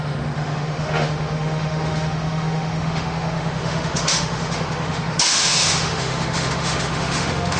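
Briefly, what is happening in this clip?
EMD SW-800 switcher locomotive's diesel engine running steadily as the train moves.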